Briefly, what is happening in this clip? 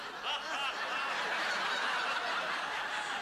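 Studio audience laughing.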